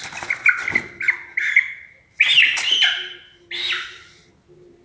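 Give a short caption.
A chicken squawking and crying out in short, high-pitched calls, about six of them, while it is held down by hand to have a swollen eye treated.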